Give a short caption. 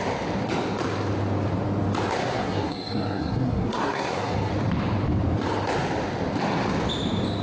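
Squash rally.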